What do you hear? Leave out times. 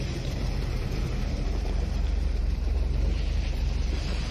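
A tipper truck's diesel engine running steadily while its raised body tips out a load of crushed stone, with a hissing rush over it that swells and fades a couple of times.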